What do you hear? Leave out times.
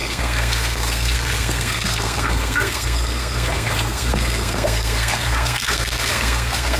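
Ducks quacking on and off, in many short scattered calls.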